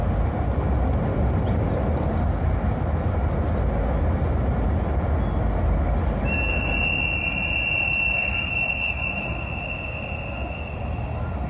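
An EH500 electric freight locomotive's horn, sounded for an unguarded level crossing, heard as one long, steady high note in the distance about 6.5 s in, fading away over a few seconds. Faint outdoor background with a few high bird chirps before it.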